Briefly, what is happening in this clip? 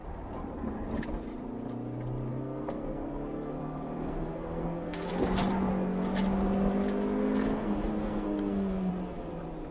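Honda CRX's four-cylinder engine heard from inside the cabin, driven hard through a cone slalom: revs dip briefly.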